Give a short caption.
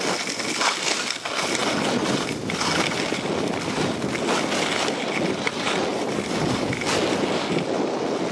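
Snowblades sliding and scraping over packed snow on a downhill run, with wind rushing over the microphone: a steady, loud rushing hiss with uneven scrapes through it.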